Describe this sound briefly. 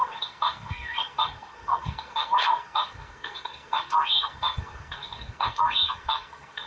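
An R2-D2 Bop It toy's speaker playing a rapid string of R2-D2 beeps, chirps and warbling trills.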